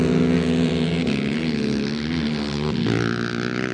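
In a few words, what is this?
ATV engine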